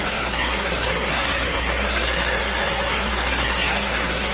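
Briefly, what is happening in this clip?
Steady hum and hiss with a constant mid-pitched whine, unchanging throughout: background noise picked up by a night-time wildlife camera's microphone, with no animal calls.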